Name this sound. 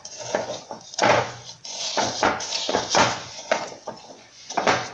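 spoon and pan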